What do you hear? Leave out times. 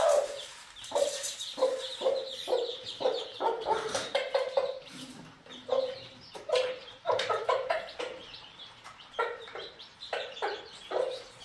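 A mother hen clucking over and over to her newly hatched chicks in short, low calls, with the chicks' high peeping at times.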